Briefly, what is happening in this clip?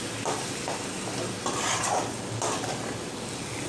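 Steel spoon stirring grated paneer into frying masala in a metal kadai: irregular sharp clinks and scrapes of the spoon against the pan over a steady sizzle of oil.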